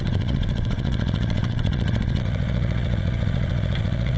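A small engine running steadily at idle, its note shifting slightly about two and a half seconds in.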